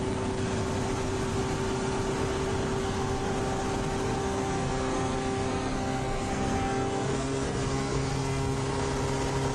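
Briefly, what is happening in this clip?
Motorboat engine running steadily while the boat is under way, over a constant rush of water and wind.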